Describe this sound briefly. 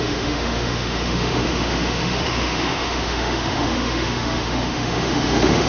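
A 1931 Austin Seven's small four-cylinder side-valve engine idling steadily.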